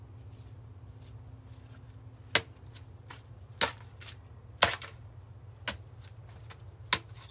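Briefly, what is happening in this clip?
Spade chopping into wet clay soil in a dug hole.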